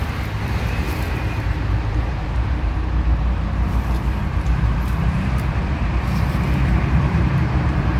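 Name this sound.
vehicle engine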